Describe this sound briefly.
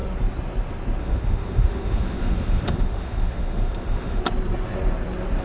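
Wind buffeting the microphone and tyres rumbling along a concrete path while riding.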